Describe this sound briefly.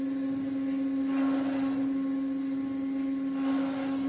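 CNC router spindle running with a steady high hum while cutting holes in a plastic sheet.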